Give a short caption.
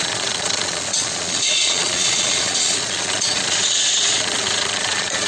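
Power-driven wood lathe running with a steady hum while a hand-held turning chisel cuts a spinning wooden spindle, the cuts coming as spells of hissing and scraping.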